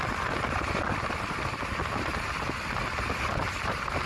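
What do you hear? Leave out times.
Steady wind and road noise of a car driving at speed, with crackling wind gusts hitting the microphone.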